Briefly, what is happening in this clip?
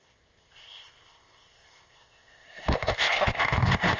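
Losi Mini 8ight radio-controlled buggy driving on a grass lawn close to the microphone: two loud bursts of rushing drive noise.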